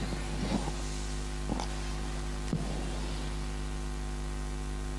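Steady electrical hum and hiss from the public-address system between speakers, with a few soft knocks in the first two seconds and one sharp click about two and a half seconds in.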